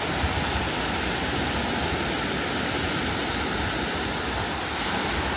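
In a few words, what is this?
ocean waves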